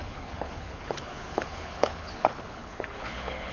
Berlin: Vermessungspunkt Friedelstraße / Maybachufer - Klangvermessung Kreuzkölln ::: 15.04.2011 ::: 11:51